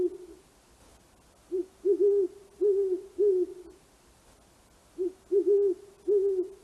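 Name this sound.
owl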